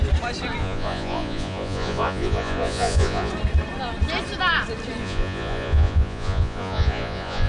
l'viv, prospekt svobody - sunday walk across the boulevard
the odd sounds at the final part of the recording are actually coming from traffic lights